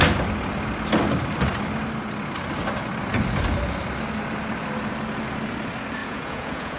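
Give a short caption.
Front-loading garbage truck with a Curotto Can arm collecting curbside carts: the diesel engine runs steadily under hydraulic load.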